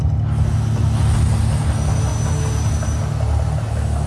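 Mirage volcano show erupting: a deep, steady rumble, with a loud rushing hiss joining about half a second in as the fire and water jets shoot up.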